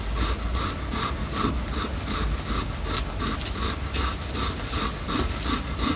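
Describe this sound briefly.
Newborn kittens suckling at the mother cat's teats.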